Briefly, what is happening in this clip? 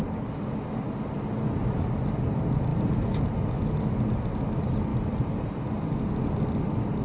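Steady engine and tyre noise inside the cabin of a moving Mazda CX-3.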